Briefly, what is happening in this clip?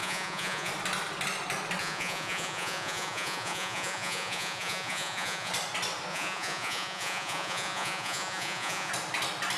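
1998 Harley-Davidson Fat Boy's Evolution V-twin idling through fishtail exhaust pipes, a loud, steady run of rapid exhaust pulses.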